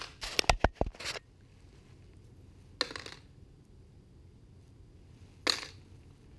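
Copper pipe jigs and metal hooks clinking and clattering as they are handled in a plastic tackle box: a quick run of clinks in the first second and a half, then two single clinks about three and six seconds in.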